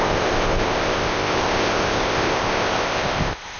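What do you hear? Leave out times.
Steady rushing roar of a waterfall, loud and even with a deep rumble underneath.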